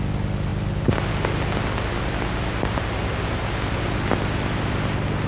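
Steady low electrical hum with a hiss that rises about a second in, broken by five sharp, irregular clicks, the loudest as the hiss comes in and about three seconds in.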